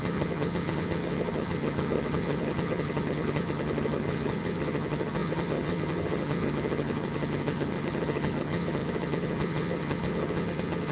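Two-stroke chainsaw engine running loud and steady, with a dense rapid firing.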